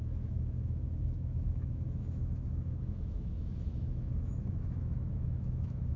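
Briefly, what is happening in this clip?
Steady low rumble of engine and road noise heard from inside a moving vehicle as it drives along.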